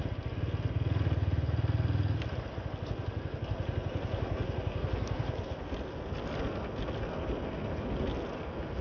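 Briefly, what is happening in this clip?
Motorcycle engine running as the bike is ridden at low speed, with a steady low engine note.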